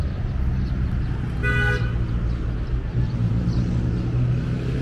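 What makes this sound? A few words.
road traffic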